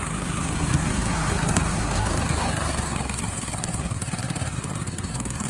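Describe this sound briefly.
Lawn tractor engine running steadily under a mower deck.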